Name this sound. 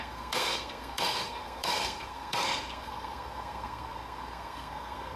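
hammer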